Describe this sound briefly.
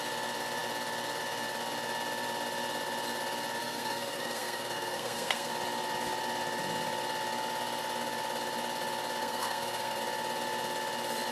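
Film projector running: a steady mechanical whir and rattle with a constant hum, unchanging throughout.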